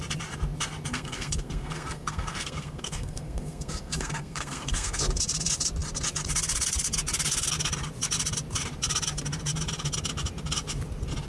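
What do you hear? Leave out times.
Felt-tip marker scratching across paper in many short back-and-forth colouring strokes, now louder, now softer.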